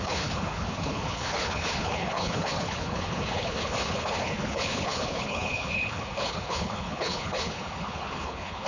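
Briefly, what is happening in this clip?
Passenger train coaches rolling past, their wheels clacking over the rail joints in quick pairs over a steady rumble.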